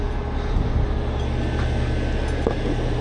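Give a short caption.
Heavy rotator tow truck's engine running at a steady idle, a continuous low drone.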